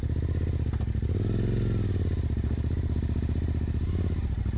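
Suzuki V-Strom motorcycle engine running steadily at low speed, carrying two riders on a sandy track, with a slight rise and fall in revs about one and a half seconds in.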